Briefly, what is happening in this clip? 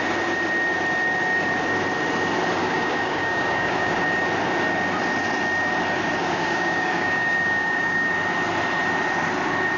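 Network Rail multi-purpose stoneblower, a self-propelled track maintenance train, running past.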